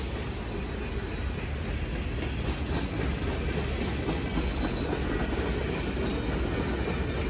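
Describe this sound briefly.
Freight cars of a long manifest train rolling past close by: a steady rumble of steel wheels on rail.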